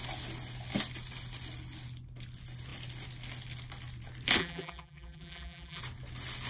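Clear plastic wrapping crinkling and tearing as hands pull it off a wooden humidor. It rustles steadily, with a few sharper crackles, the loudest a little past halfway.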